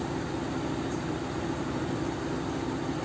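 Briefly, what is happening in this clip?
Steady low mechanical hum with a hiss over it, unchanging throughout, with a few faint small ticks.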